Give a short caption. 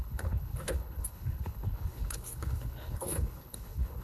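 Low rumbling handling noise with scattered light plastic clicks and rustles as a 3157 bulb is handled in its blister pack and an old bulb is worked out of the tail-light socket.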